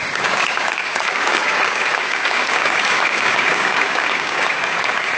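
Audience applause: many hands clapping, breaking out suddenly and keeping up steadily.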